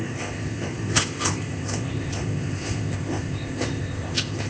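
A person chewing a mouthful of cucumber with the lips closed, giving a few faint crunches and mouth clicks, over a steady low hum.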